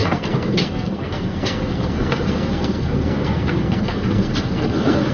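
Car interior noise while driving: a steady low engine and tyre rumble heard inside the cabin, with a few short clicks and knocks.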